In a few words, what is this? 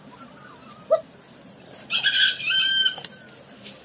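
bird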